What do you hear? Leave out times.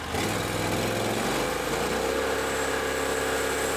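Portable band sawmill's gas engine running steadily.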